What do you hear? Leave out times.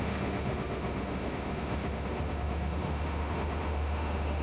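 EMD GP35 diesel locomotives, turbocharged V16 engines, passing close under power with a deep steady drone and a high whine that dips and rises in pitch.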